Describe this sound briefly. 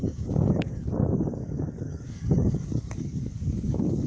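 Wind buffeting the microphone outdoors: an uneven low rumble that swells and fades in gusts, with a couple of faint clicks.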